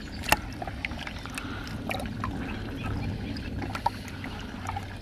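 Water dripping and splashing in a plastic bucket as a hand handles small carp and scoops in for the next one: scattered short drips and little splashes, the sharpest about half a second in.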